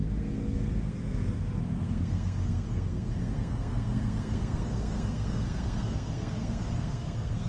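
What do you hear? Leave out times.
City street traffic heard from a moving bicycle: a steady low rumble of passing cars and road noise.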